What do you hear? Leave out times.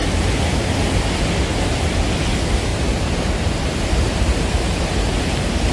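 Steady rush of white water from a creek and its waterfall in a gorge, with a deep rumble under the hiss.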